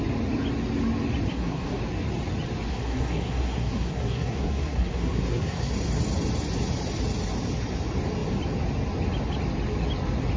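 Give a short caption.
Ducklings peeping faintly now and then over a steady low rumble.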